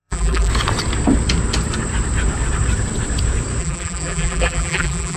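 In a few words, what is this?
dog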